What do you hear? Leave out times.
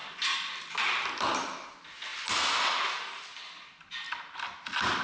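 Hand riveter setting blind rivets through PVC-coated metal angle strip: a series of sharp metallic clacks and snaps, about six at uneven intervals, each ringing out briefly.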